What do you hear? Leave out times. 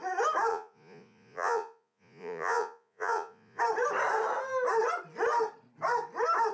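A pack of basset hounds barking over one another in rough play, the barks coming thick and almost without pause, with a few brief lulls.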